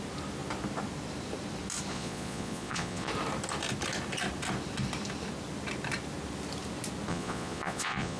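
Light, scattered clicks and taps of a small Phillips screwdriver undoing the screws of a laptop's 2.5-inch drive mounting bracket, with handling clicks of the bracket and tools. Two sharper clicks come about eight seconds in.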